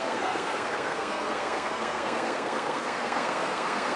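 Shallow rocky stream running over small cascades: a steady rush of water.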